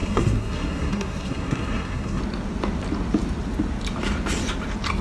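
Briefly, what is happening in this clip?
Close-up eating sounds of a person biting, sucking and chewing on a chili-oil-coated octopus tentacle: many short wet clicks and smacks over a steady low hum.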